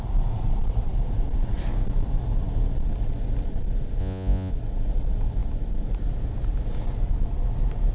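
Steady low rumble of road and engine noise inside the cabin of a VW diesel car driving at road speed.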